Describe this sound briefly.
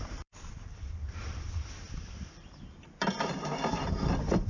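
A ratchet spanner being worked back and forth on a bolt at the front suspension lower arm, giving sharp clicks one or two at a time.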